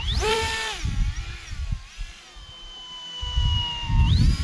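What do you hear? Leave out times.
Electric motor and propeller of a ZOHD Drift RC plane whining in flight.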